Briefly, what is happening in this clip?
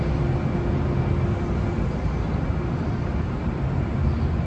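Steady vehicle and traffic noise: engines running.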